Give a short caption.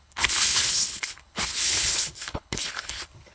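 Brown paper-bag paper being crumpled in the hands, a dense continuous crackling.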